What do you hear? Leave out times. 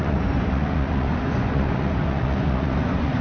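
Steady low engine rumble with a continuous low hum and no distinct events standing out.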